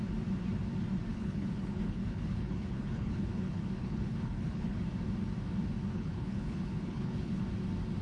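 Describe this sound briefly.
Jet airliner cabin noise while taxiing: a steady low rumble from the engines and the rolling aircraft.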